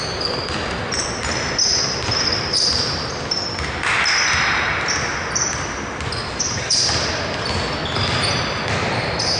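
Basketball game play on a hardwood court: a ball bouncing and many short, high-pitched sneaker squeaks throughout. A brief rush of noise comes about three and a half seconds in.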